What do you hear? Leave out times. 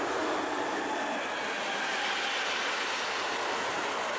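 Long electric-hauled freight train of tank-container wagons rolling past at speed, hauled by locomotive BB 27003.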